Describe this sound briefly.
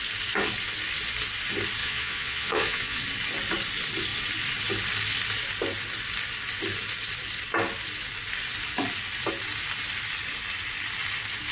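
Prawns sizzling in hot oil in a nonstick pan, the sizzle growing a little louder, with scattered light knocks of a wooden utensil as they are turned over.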